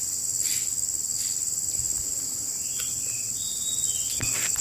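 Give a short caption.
Insects chirring in a steady, high-pitched drone.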